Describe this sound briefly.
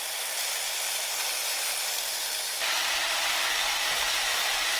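Chainsaw cutting through logs, the sound shifting abruptly in several places, with a few sharp knocks.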